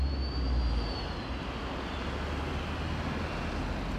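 Street traffic: a vehicle passing close by, with a heavy low rumble in the first second that eases off into a steady traffic noise, and a faint high whine that rises and falls.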